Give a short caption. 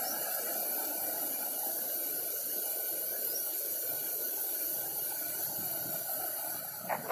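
Steady rushing of river water.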